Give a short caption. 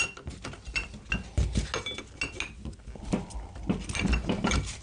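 Steel adapter cups and the C-frame press of a bushing tool kit clinking and knocking irregularly as they are handled and fitted onto a power steering rack housing.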